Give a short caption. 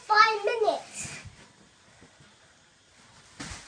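Young children's high-pitched voices calling out in short bursts.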